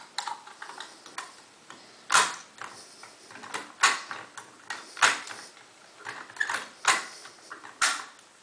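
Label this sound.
lock pick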